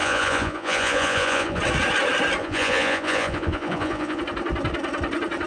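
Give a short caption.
Wood lathe spinning a coconut palm wood blank while a long hand-held turning tool scrapes and cuts its surface: a steady rasping over the lathe's hum, broken off briefly many times as the tool lifts from the wood.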